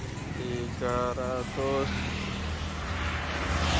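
Road traffic: a steady low engine hum, with the rushing noise of a passing vehicle swelling towards the end. A voice speaks briefly about a second in.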